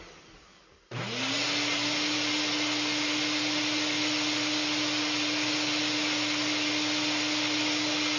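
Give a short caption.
Nutribullet Combo blender's motor running its automatic extract cycle with the 32-ounce cup and extractor blade, blending a smoothie.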